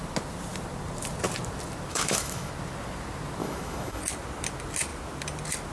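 Footsteps on a pavement coming to a stop, then a louder double knock. After that come four sharp clicks about two-thirds of a second apart: a cigarette lighter being flicked to light a cigarette.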